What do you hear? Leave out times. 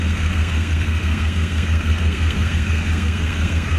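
Helicopter in flight, its rotor and engine running steadily, with a fast low beat from the rotor blades under a constant higher whine.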